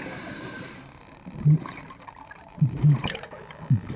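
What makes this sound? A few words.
diver swimming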